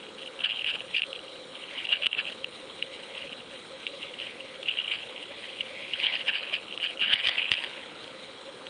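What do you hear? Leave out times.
Steady hiss of a GoPro recording underwater in its housing.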